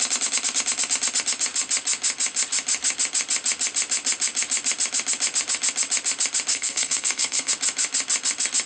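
Elmer Verburg model beam engine running slowly on turned-down compressed air, its air exhaust puffing in a rapid, even hissing beat of about eight puffs a second.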